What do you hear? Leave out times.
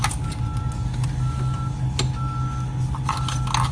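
Scattered small clicks and taps of a screwdriver tip prying at the plastic clip of an electrical connector to release it, over a steady low hum.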